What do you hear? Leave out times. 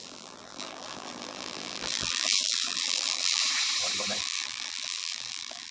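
Freshly cast, still-hot aluminium ball joint with its sprues being quenched in a bucket of water.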